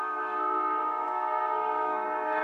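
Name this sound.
train horn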